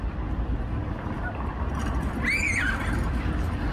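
Steady low rumble of city street traffic, with one brief high-pitched squeal that rises and falls about two and a half seconds in.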